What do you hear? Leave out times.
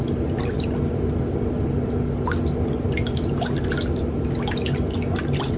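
Many small, irregular clicks and ticks over a steady low hum.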